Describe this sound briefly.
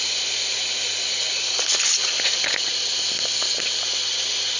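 Veal schnitzels frying in a hot pan, a steady sizzle.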